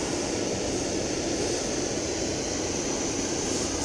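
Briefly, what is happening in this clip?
Aster gauge 1 live-steam Pennsylvania K4s locomotive standing in steam, giving off a steady hissing rush.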